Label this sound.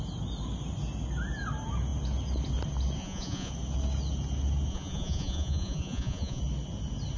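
birds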